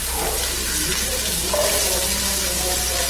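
Chopped onions sizzling in hot oil and ghee in a cooking pot: a steady frying hiss with small scattered crackles.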